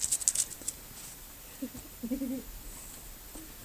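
A quick run of crisp crunching and rustling clicks in the first second, then a couple of brief, faint, low-pitched vocal sounds about two seconds in.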